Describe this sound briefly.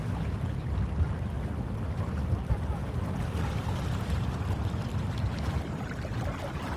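Small waves lapping and washing over a pebble beach, a soft steady wash that swells up and dies back a couple of times.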